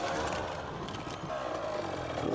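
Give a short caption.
Yamaha YZ85 two-stroke dirt bike ridden toward the microphone.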